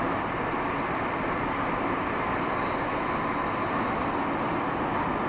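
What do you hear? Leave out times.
Steady running noise of a Nagoya Municipal Subway Tsurumai Line train heard inside the car, with a faint high tone coming and going.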